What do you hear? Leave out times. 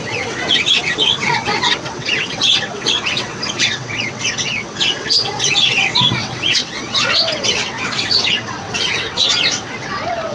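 A flock of budgerigars chattering: many short, overlapping chirps and warbles without a break.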